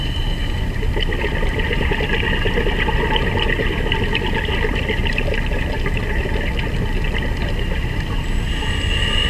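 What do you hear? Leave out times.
Scuba diver breathing through a regulator underwater: a steady hissing inhale.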